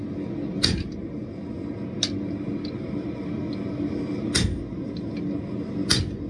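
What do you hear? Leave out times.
Gas forge burner running steadily.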